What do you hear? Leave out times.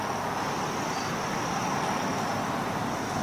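Insects trilling steadily in one continuous high-pitched note, over a low, even hiss of woodland background.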